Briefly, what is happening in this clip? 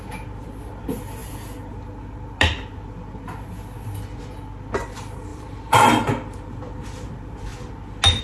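Metal spoon scraping and clinking against a stainless steel saucepan as thick chocolate batter is spooned out into ramekins. There are several sharp clinks.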